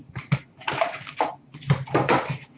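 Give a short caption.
Trading-card box and foil card packs being torn open and handled, with wrappers crinkling in many short, irregular bursts.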